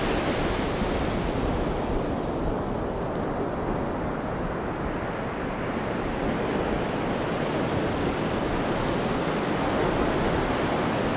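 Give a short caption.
Ocean surf breaking on a sandy beach: a steady rushing wash that swells and eases as each set of waves comes in.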